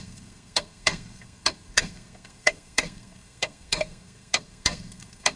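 Hammer striking a metal drift set on a rusted screw, about a dozen sharp metallic blows at roughly two a second, to shock the rust loose so the screw will turn.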